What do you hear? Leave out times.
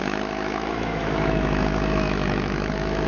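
Farm tractor engine running steadily under load while pulling a moldboard plow through sod.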